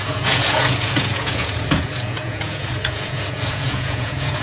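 A ball of paratha dough pressed flat by hand and then rolled out with a wooden rolling pin on a mat: soft rubbing with a few light knocks.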